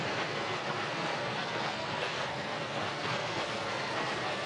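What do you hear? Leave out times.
Textile mill weaving-room machinery, most likely looms, running together in a dense, steady, loud mechanical clatter with a faint steady hum underneath.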